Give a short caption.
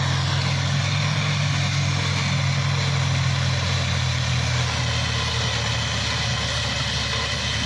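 Engine of a borewell drilling rig and its compressor truck running steadily.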